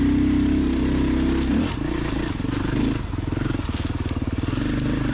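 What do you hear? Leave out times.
Beta dirt bike engine running under varying throttle on rough singletrack, its note rising and falling with short dips where the throttle closes, with scattered knocks and clatter from the bike on the trail.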